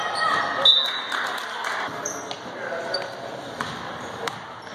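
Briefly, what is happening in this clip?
A basketball bouncing on a hardwood gym floor as it is dribbled, with sharp thuds scattered through, amid shouting and calling voices that echo around the hall.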